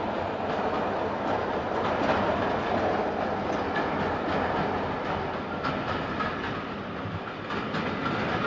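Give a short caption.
Diesel locomotive hauling a train of passenger coaches past.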